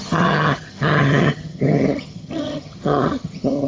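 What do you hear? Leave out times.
Seven-week-old Doberman puppies growling as they play-fight.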